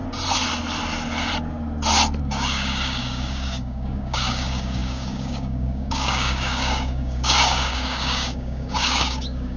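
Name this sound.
trowel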